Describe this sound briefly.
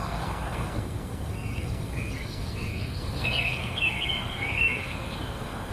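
Songbirds singing in repeated short chirpy phrases.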